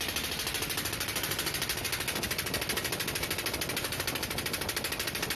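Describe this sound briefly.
A motorboat's engine running steadily with a rapid, even pulse.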